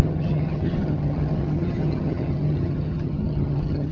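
Engine and road noise inside a moving car, a steady low rumble.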